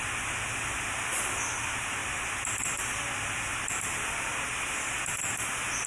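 Computer mouse clicking: a few sharp clicks in small clusters, some in quick pairs, over a steady background hiss and hum.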